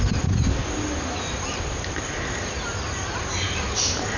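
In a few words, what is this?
thumps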